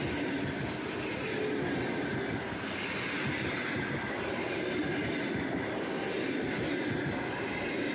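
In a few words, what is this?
passenger train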